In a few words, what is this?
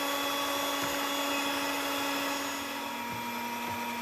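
hand mixer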